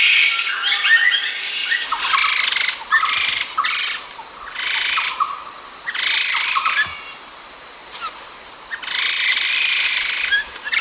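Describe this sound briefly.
Laughingthrush (khướu đầu xám, also called khướu đất) calling.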